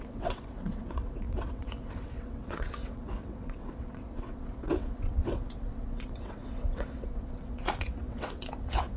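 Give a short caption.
Close-up eating sounds of a person chewing boiled field snails and spicy bean salad: wet chewing with many sharp, irregular mouth clicks. A faint steady hum lies underneath.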